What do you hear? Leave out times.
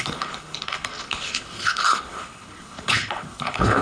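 Metal spoon scooping from a small plastic cup and tapping against plastic drink cups.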